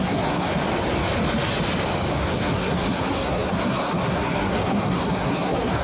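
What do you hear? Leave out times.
Metre-gauge passenger train running past at speed, its coach wheels clattering over the rail joints.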